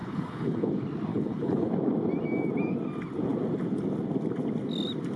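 Steady low rush of wind on the microphone, with faint short whistled notes in the middle and one short, high, clear call from an American oystercatcher about four and a half seconds in.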